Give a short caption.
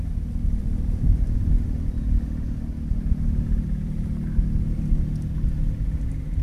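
Low, steady rumble with a faint hum in it, with no distinct events.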